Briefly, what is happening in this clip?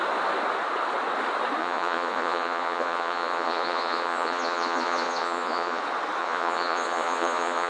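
Fast river water rushing steadily over shallow riffles.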